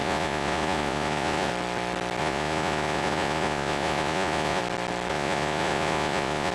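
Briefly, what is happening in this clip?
Steady electrical buzz with many even overtones over a bed of hiss.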